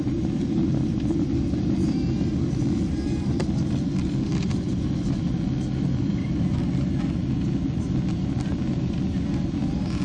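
Steady low rumble of cabin noise inside a Boeing 767-300ER airliner in descent: engine and airflow noise heard from a window seat over the wing.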